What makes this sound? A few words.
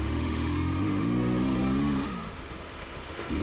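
motorcycle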